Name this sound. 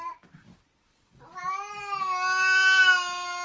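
cat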